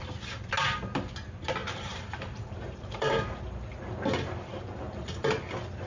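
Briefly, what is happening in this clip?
A spoon knocking and scraping against the side of an aluminium cooking pot while stirring chicken pieces.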